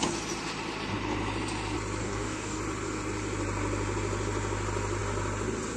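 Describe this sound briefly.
JCB 3DX backhoe loader's four-cylinder diesel engine running steadily while the machine digs, its low note growing louder and softer in stretches as the load changes.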